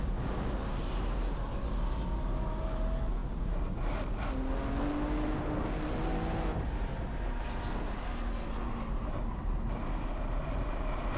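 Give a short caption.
BMW M2's twin-turbo inline-six running hard under load, heard from inside the cabin at track speed. Its pitch climbs and drops repeatedly with the gear changes and braking, over heavy wind and road noise.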